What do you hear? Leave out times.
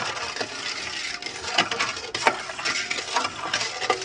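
A spoon stirring liquid in a stainless steel mixing bowl, scraping and clinking against the bowl's sides and bottom again and again as sugar is dissolved into warm water and milk.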